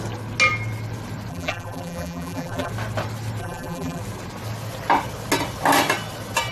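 Wooden spatula stirring chicken masala frying in oil in an aluminium pot, scraping and knocking against the pot's sides. The knocks are scattered, one about half a second in rings briefly, and a cluster of louder knocks comes near the end, over a steady low hum.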